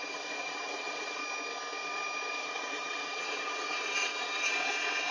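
CNC router spindle running with a steady high whine while cutting the profiles out of Kydex sheet; the cutting noise gets a little busier about four seconds in.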